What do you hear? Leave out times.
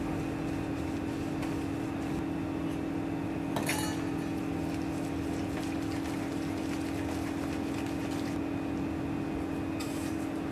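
A spatula stirring and scraping butter, sugar and beaten egg in a glass bowl, with scattered light clicks and taps of utensil and a stainless bowl against the glass.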